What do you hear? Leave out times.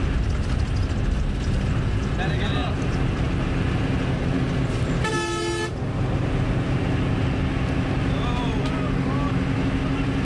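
Bus diesel engine under load, heard from inside the cabin at highway speed.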